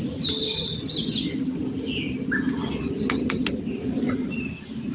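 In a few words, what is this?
bird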